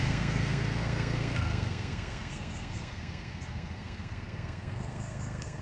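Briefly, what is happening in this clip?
ATR 72-600's twin Pratt & Whitney PW127M turboprops and propellers on landing, passing close by: a loud drone with a whining tone that falls in pitch as the aircraft goes past.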